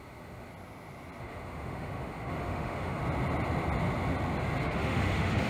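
Jet aircraft approaching, its engine noise swelling steadily over several seconds, with a high whine rising in pitch near the end.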